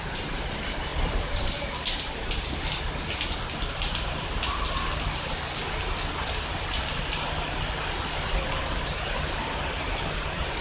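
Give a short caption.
Steady rain falling on wet pavement, with frequent sharp drops and drips of water close by.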